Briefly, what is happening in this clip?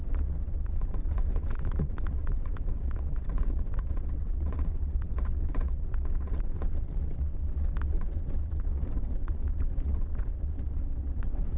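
Off-road 4x4 driving slowly over a bumpy dirt track, heard from inside: a steady deep engine and road rumble with frequent small knocks and rattles from the suspension and body over ruts and stones.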